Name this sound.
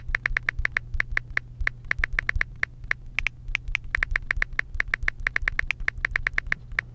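clicks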